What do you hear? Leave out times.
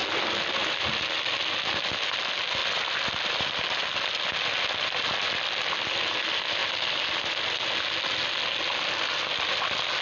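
Small fish frying in hot oil in a steel wok: a steady loud sizzle with scattered sharp pops and crackles from spattering oil.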